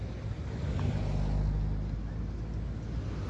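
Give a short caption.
City street traffic.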